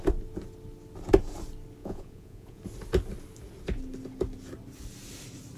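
Cardboard jigsaw puzzle pieces being handled and pressed into place on a wooden tabletop: a handful of light, irregular clicks and taps, the loudest about one and a half seconds in.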